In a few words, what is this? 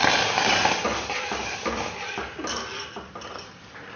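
spoon and pan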